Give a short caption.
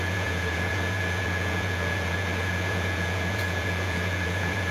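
Steady low hum and hiss of a running room air conditioner, unchanging throughout, with a few faint clicks.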